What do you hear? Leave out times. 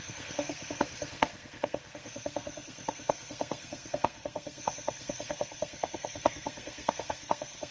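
Engine-driven circular sawmill (mesin serkel) running steadily while a long albasia (sengon) log is ripped into a beam.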